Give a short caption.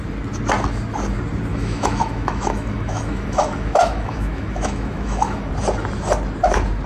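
A frosted glass ball shade being twisted onto its threaded holder on the lamp's metal arm: scattered small clicks and scrapes of glass against metal.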